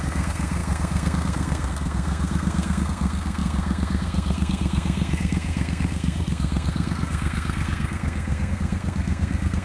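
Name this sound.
motorcycle engine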